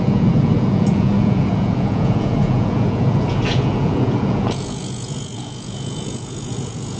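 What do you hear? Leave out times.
Small tabletop ultrasonic cleaner running, a steady low hum under a high hiss.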